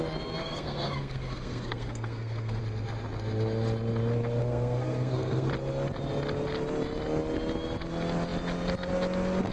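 Mazda MX-5 four-cylinder engine heard from the open cockpit on track: the revs drop about a second in as the driver lifts off, then climb steadily under acceleration through the rest, over a constant rumble of wind and road noise.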